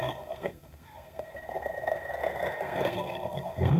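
Brass clock movement's gear train and escape wheel spinning freely with the pallets removed, giving a steady whirring buzz as the mainspring runs down. It fades out briefly about a second in, then picks up again, and a short louder noise comes near the end.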